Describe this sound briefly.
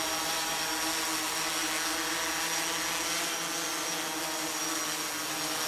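Electric octocopter hovering overhead with a hanging bottle payload, its eight propellers giving a steady buzzing drone whose pitch wavers slightly as the motors adjust.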